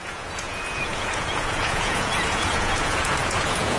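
A school of small fish thrashing and splashing at the sea surface, a dense pattering hiss like rain that grows louder.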